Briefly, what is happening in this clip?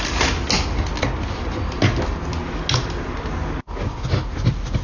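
Hands squeezing, poking and kneading slime, making crackly, clicking squelches.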